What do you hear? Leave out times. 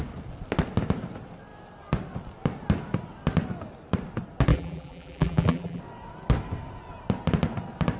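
Aerial fireworks going off in a rapid, irregular string of sharp bangs and pops, many coming in quick clusters of several shots.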